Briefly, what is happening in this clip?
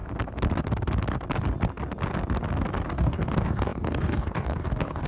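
Heavy wind buffeting on a phone's microphone while riding a motorbike at speed, a loud, constant rushing with rapid flutter, with the bike's running and road noise mixed underneath.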